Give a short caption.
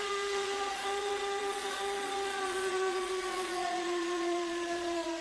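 Cordless drill-driver driving a long screw through a timber batten into a wall plug.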